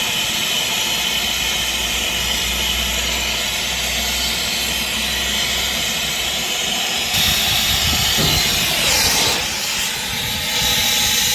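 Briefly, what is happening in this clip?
Brazing torch flame hissing steadily as it heats a brazed copper line joint on an air-conditioner compressor to sweat it apart.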